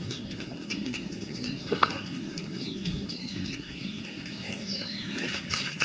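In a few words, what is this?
bird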